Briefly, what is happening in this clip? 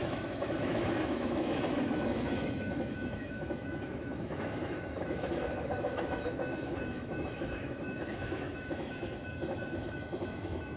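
Loaded double-stack container well cars of a BNSF freight train rolling past, wheels clacking steadily over the rails, with a thin steady high tone running along above the rumble.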